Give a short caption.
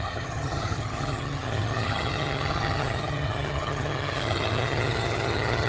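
Belarus tractor's diesel engine running hard and steady under a heavy load, hauling an overloaded sugarcane trailer and smoking black.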